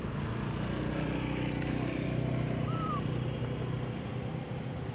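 Motor vehicle engine running close by, a low steady hum that swells in the middle and eases toward the end, with one short high chirp about three seconds in.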